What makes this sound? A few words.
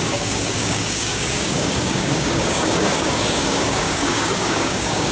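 water spray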